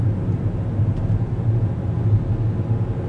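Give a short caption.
A car driving along at a steady pace: an even, low rumble of engine and road noise with no change in pitch.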